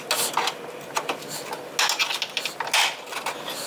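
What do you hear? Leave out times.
Hand socket ratchet clicking in several quick runs, with short pauses between them, as a bolt is turned.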